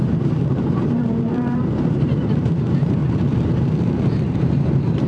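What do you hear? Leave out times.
Boeing 737-900ER jet engines at takeoff thrust, heard from inside the cabin as a loud, steady low rumble while the airliner lifts off the runway and climbs.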